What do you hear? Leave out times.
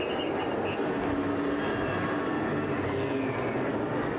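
Roller coaster train running along its steel track as it passes, a steady rumble, with riders' voices over it.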